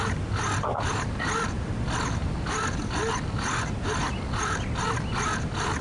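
Small RC servos sweeping their arms back and forth, a faint whirring buzz repeating about two to three times a second, as the receivers respond to transmitter commands during a range test.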